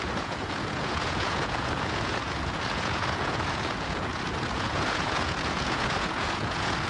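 Steady rush of wind over the microphone on a motorcycle being ridden fast.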